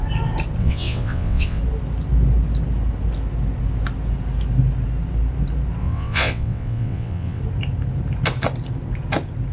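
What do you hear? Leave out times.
Close mouth sounds of someone eating creamy fettuccine carbonara: wet chewing and slurping of pasta, with scattered sharp smacks.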